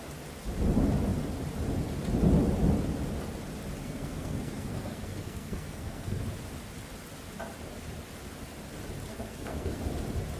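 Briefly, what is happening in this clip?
Steady rain falling.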